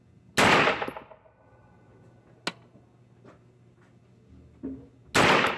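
Two single shots from a PSA 9mm AR pistol, about five seconds apart, each ringing briefly in the enclosed indoor range. A sharp, shorter click sounds between them.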